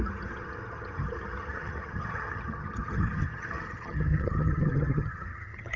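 Muffled underwater sound in a swimming pool, picked up by a submerged camera: a steady hiss, with low churning water sounds growing stronger about two-thirds of the way through. It cuts off abruptly just before the end as the camera comes up out of the water.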